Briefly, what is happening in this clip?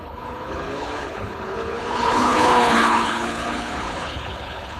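High-performance supercar engines accelerating hard on a hill climb course. The engines rev up in rising pitch and drop sharply at each upshift.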